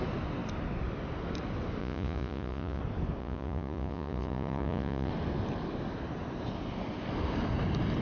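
Steady rush of surf and wind on a beach, swelling near the end as a wave comes in.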